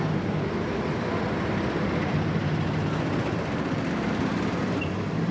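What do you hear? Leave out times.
A large engine running steadily, its low hum shifting up and down in pitch, under a constant roar.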